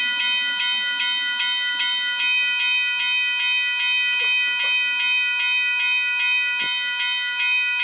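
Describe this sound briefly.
Railroad level-crossing warning bell ringing in rapid, even strikes that do not let up, sounded because a train is approaching the crossing.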